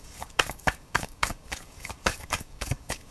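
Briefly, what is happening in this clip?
A tarot deck being shuffled by hand.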